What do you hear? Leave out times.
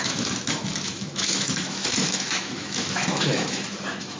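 Small terriers' claws clicking and scrabbling rapidly on a hardwood floor as the dogs chase and wrestle, in uneven flurries of clicks.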